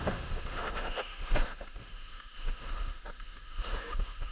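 Wind buffeting the microphone, a steady low rumble, with rustling and short handling knocks as things are set down on the grass; the loudest knock comes about a second in.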